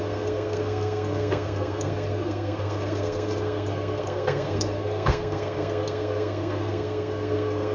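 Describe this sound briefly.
Daishi 300 Tamahagane straight razor honed in strokes across a wet, fine-grained Hatahoshi whetstone held in the hand, with scattered small clicks. A steady low hum runs under it throughout.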